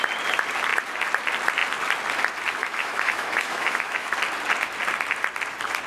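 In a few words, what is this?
applause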